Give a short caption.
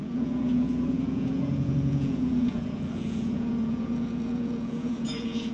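A 2012 Alexander Dennis Enviro 400 double-decker bus under way, heard from inside the passenger cabin.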